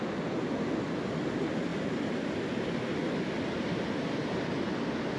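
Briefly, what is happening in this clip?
Steady ocean surf washing onto a beach: an even, unbroken rush of water noise.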